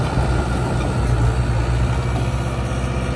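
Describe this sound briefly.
Heavy diesel engine of earthmoving machinery running continuously, its note rising and falling a few times as it works under load.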